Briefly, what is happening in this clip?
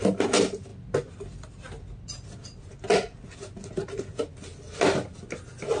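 Handling noise as a fabric gnome hat is worked by hand onto a wicker basket: irregular rustling and crinkling of the fabric with scattered small clicks, coming in short bursts with quiet gaps between.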